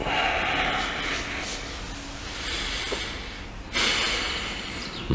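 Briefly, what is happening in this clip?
A man breathing in and out deeply, several long, noisy breaths.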